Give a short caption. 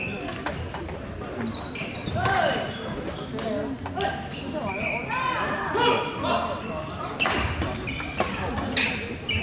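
Badminton play in a sports hall: the sharp cracks of rackets hitting a shuttlecock come irregularly throughout, over the echoing chatter of many voices across the hall.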